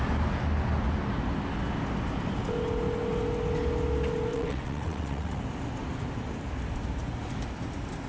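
North American telephone ringback tone: two rings, each about two seconds long and four seconds apart, over a steady outdoor background rumble. The call is ringing and not yet answered.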